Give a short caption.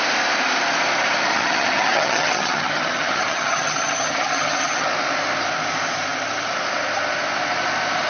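Valtra N154 tractor running under load while buckraking chopped maize on a silage clamp: a steady, loud engine noise with a high whine that rises and falls as it works.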